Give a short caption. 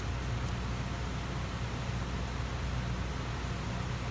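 A steady low hum.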